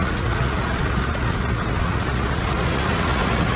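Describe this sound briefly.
Steady rain on a car's windshield heard from inside the car, with a low steady hum of the vehicle underneath.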